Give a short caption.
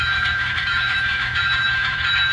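HO scale Atlas ALCO diesel locomotive's factory sound decoder playing a diesel engine running steadily.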